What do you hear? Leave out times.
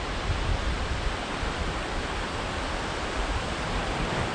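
Small waves breaking and washing on a flat sandy beach, a steady surf hiss.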